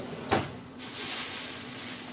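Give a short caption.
Kitchen tap running in short spells, with dishes and utensils knocking in a sink, over a steady low hum.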